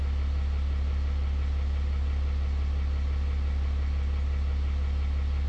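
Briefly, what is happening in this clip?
Ram pickup's diesel engine idling steadily, a deep even drone with no changes in speed.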